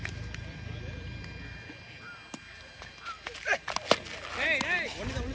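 Cricket bat striking the ball with a sharp crack about four seconds in, followed by distant shouting from the players as the shot goes for four.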